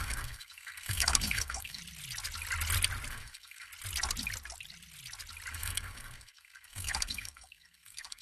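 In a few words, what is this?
water trickle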